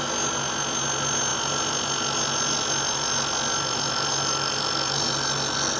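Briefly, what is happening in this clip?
Grinding wheel on its motor spindle running steadily while an end mill flute is passed across the wheel's edge for sharpening.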